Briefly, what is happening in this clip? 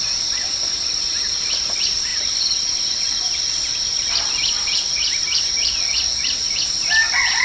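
Steady high-pitched insect drone in the background.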